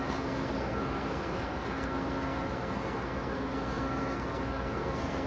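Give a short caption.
Steady low rumble of the container RO-RO ship Urizun 21's engine as it heads straight in, with a steady hum over it that comes and goes.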